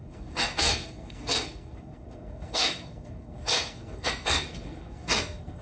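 Sharp, hissing exhales forced out with each shadowboxed elbow strike, about eight short bursts in quick, uneven succession.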